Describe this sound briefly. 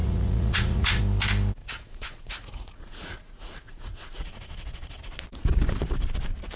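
Gloved hands wiping and handling leather-covered watch-box pieces with a microfibre cloth: irregular rubbing and scuffing with occasional light knocks on a wooden bench.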